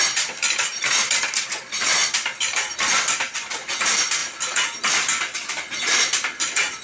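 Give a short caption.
Maina automatic handloom being worked: a continuous rattling clatter of clicks and knocks from the loom's moving parts.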